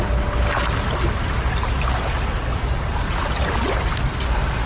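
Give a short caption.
Steady low wind rumble on the microphone over shallow river water, with small knocks of a landing net being handled.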